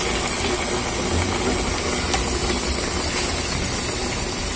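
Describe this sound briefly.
A medu vada (urad dal batter ring) deep-frying in hot oil in a kadai: a steady sizzle as the batter goes into the oil and keeps bubbling.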